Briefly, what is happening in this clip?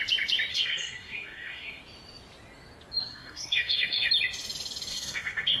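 Songbird singing.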